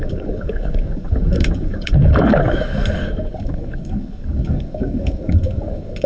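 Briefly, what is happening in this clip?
Underwater sound of a diver's breathing regulator.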